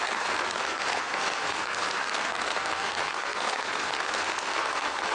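Large audience applauding, many hands clapping together steadily.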